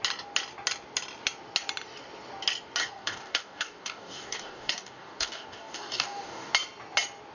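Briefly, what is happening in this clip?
Hand hammer striking red-hot iron on an anvil, forging a homi blade.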